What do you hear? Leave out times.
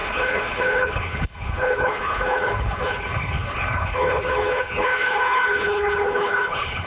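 Car horns tooting from a convoy of passing taxis, several horns overlapping.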